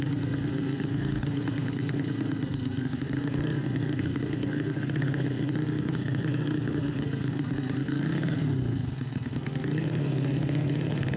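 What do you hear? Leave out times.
Honda Supra X drag bike's single-cylinder four-stroke engine, bored up from 100cc to 130cc, running loudly as the rider holds and works the throttle. The revs rise and sway now and then.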